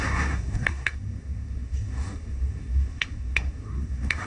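Six short, sharp taps in three pairs from digits being keyed on a phone's on-screen number keypad, over a steady low hum.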